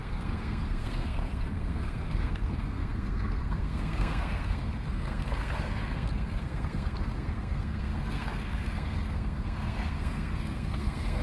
Norway, Oslo, Bygdoy, Sea, Waves, binaural
Norway, 4 June 2011